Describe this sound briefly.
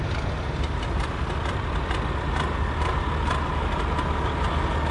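A row of Volvo BM diesel tractor engines idling together, a steady low running sound with no break.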